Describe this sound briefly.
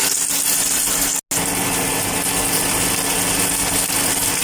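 Frog pieces sizzling as they stir-fry in a nonstick wok, with a spatula scraping and tapping against the pan now and then.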